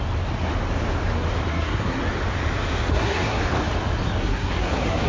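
Lake waves washing ashore, with wind rumbling on the microphone. A slightly louder wash comes about three seconds in.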